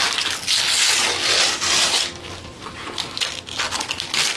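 Gift wrapping paper rustling and crinkling as a present is unwrapped by hand. The rustling is loudest in the first two seconds, then breaks into lighter rustles and small taps as the book inside is uncovered.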